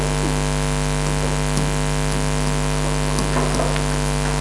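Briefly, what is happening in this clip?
Steady low electrical mains hum with faint hiss, broken only by a few faint soft taps now and then.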